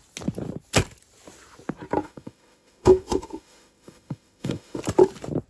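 A series of irregular knocks and thuds with rustling in between; a sharp knock about two and a half seconds in is the loudest, and another strong one comes about two seconds later.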